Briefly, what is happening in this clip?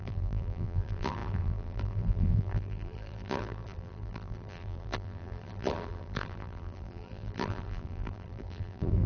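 Tennis racket striking balls on serves.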